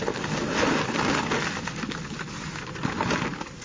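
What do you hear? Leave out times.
Paper sack of concrete mix being slit open and emptied into a plastic mixing tub: the paper crinkles and crumples while the dry mix pours out.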